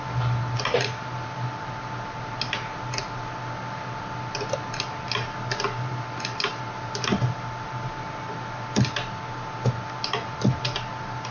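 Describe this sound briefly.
Computer keyboard keys and mouse buttons clicking at an irregular pace.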